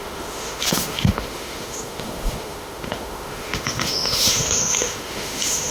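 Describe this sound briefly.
Songbirds singing in three bursts of rapid, repeated high notes, over a steady outdoor background.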